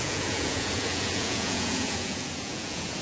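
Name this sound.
waterfall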